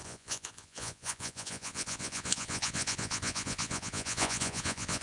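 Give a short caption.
A file scraping grooves into a steel screw by hand, so that the screw will cut its own threads like a tap.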